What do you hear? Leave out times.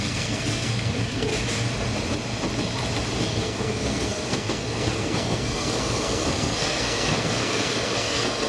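Diesel train running steadily along the track: a continuous rumble of the engine and wheels on the rails, with occasional clacks over rail joints.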